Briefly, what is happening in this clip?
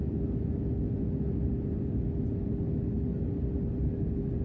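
Jet airliner cabin noise in flight.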